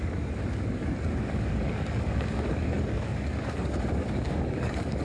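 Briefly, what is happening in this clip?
Vehicle engine and tyre rumble on a rough dirt track, heard from inside the cab.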